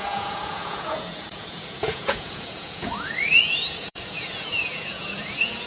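CNC router's cutting-head motor spinning up: a whine rising steeply in pitch about three seconds in, after two short clunks about two seconds in.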